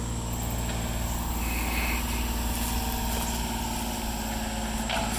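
Mini excavator engine running steadily at idle, a low even hum. A single short knock comes near the end.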